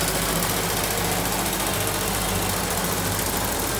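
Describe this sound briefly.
Two Mamod live-steam engines driving a Meccano Fairlie-style G-gauge locomotive, running with a rapid, even chuffing over a steady steam hiss; the two engines run unsynchronised.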